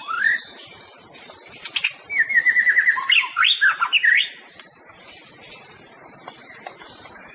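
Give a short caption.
White-rumped shama singing: bursts of varied, quickly sweeping whistled phrases, rising and falling in pitch.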